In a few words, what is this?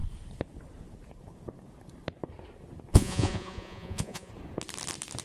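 firework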